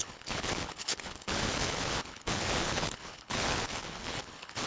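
Paper towel wet with acetone scrubbed back and forth over an etched copper circuit board, repeated scrubbing strokes about one a second, wiping off the leftover toner resist.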